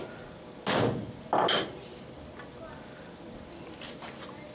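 Brass hammer rapping a metal cap seated on two transfer screws: a light tap, then two sharp blows about two thirds of a second apart, the second ringing briefly. The blows drive the screws' points into the cap, marking the hole positions. A few faint clicks from handling the part follow.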